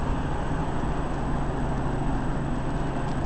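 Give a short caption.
Helicopter engine and rotor noise heard from inside the cabin: a loud, steady drone as the helicopter climbs out after lift-off.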